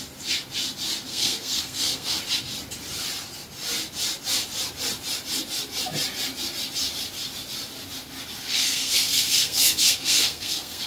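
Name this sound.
whiteboard wiping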